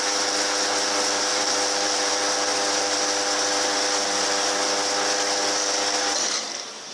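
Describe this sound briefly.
Lavazza Hybrid commercial espresso machine's pump humming steadily as it pushes water through a coffee capsule to brew two espresso shots.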